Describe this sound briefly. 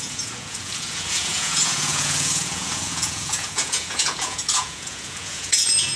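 Metallic clicking and clinking of hand tools on a motorcycle's rear wheel as the axle is worked loose and the wheel removed.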